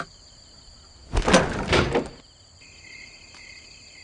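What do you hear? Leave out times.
Crickets and other insects chirping steadily.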